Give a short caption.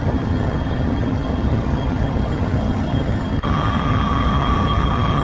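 Stationary rail vehicles idling in a yard: a steady engine hum with a high, even whine, in several clips that change abruptly.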